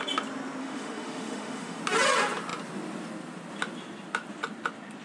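A vehicle horn honks briefly at the start and again, louder, about one and a half seconds in, over a steady background hum. A few light metal clinks follow near the end as engine parts are handled.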